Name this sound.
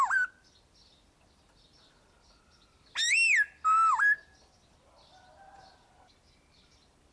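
laughingthrush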